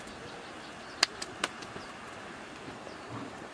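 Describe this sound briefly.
Steady outdoor background with faint short chirps and a few sharp clicks or knocks.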